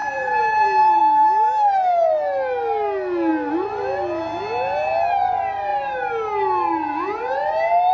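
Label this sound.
siren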